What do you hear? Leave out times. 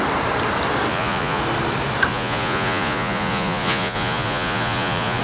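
Steady wind noise on the microphone, with a few light clicks from handling a spinning reel while retrieving a lure.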